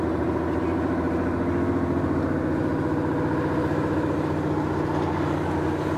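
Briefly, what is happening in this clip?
Mercedes-Benz Actros lorry's diesel engine running while the truck drives slowly, heard from inside the cab.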